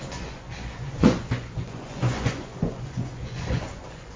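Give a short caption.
Sealed hockey card boxes being handled on a glass counter: a few sharp clicks and taps with stretches of rustling, sliding cardboard.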